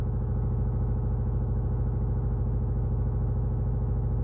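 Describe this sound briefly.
A blue-grey British Shorthair cat purring loudly and steadily, a low, even, rapidly pulsing drone.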